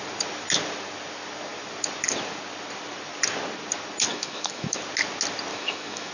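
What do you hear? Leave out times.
Keystrokes on a computer keyboard as a name is typed into a form: faint, sharp clicks at an irregular, unhurried pace.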